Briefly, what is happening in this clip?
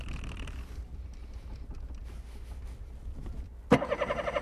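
A low steady rumble.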